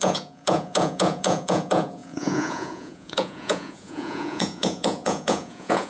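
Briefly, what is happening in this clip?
A small hammer tapping a steel pin punch set in the pin hole of a lathe live centre's threaded end collar, driving it round to unscrew it in place of a pin spanner.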